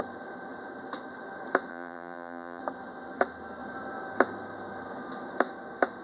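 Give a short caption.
Cab of a moving Alstom Citadis Dualis tram-train.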